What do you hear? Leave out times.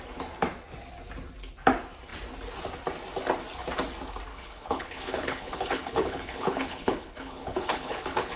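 A spoon stirring a thick batch of homemade dog food of ground turkey, rice and vegetables in a mixing bowl. The spoon clicks and knocks against the bowl at an irregular pace.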